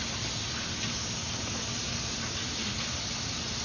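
Kitchen tap running steadily into a sink as hands are washed under it, a soft even hiss.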